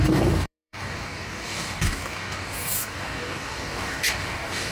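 Street traffic background, broken by a sudden gap. A sharp click comes about two seconds in, a short high hiss near three seconds, and another click past four seconds.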